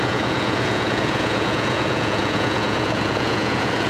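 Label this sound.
truck engine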